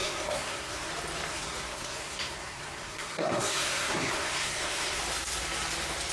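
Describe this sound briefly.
Egg batter sizzling as it fries in hot oil in a nonstick frying pan.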